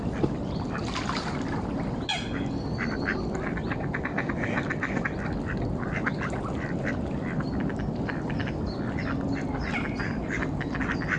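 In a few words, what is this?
duck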